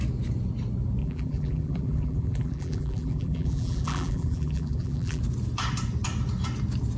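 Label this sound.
nut and bolt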